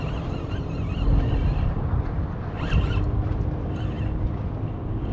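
Penn spinning reel being cranked, its gears and line winding in a hooked fish, under steady wind buffeting the microphone. There is a short sharp tick about three seconds in.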